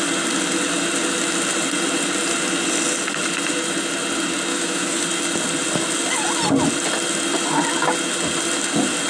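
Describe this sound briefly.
Wagyu beef patty sizzling in a cast-iron skillet: a steady frying hiss with scattered pops and crackles.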